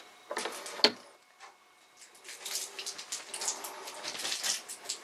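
Solar panel lead with its plug connector being set down on the panel: a few clicks and a sharp knock about a second in. From halfway through, a crackling, rustling handling noise.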